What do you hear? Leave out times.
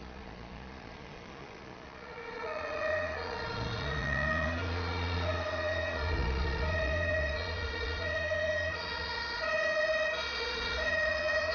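A fire truck's engine fades as it drives away.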